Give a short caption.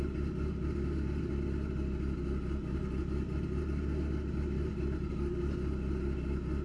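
Mitsubishi Eclipse four-cylinder engine idling.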